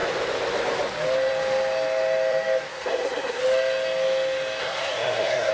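O-scale model train's onboard sound system blowing its whistle twice, a shorter blast about a second in and a longer one after a brief break, a steady chord of several tones, over the running rumble of the trains on the layout's track.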